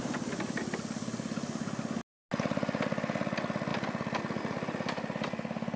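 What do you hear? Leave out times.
Small petrol engine of a miniature-railway locomotive running steadily at idle, with a rapid, even beat.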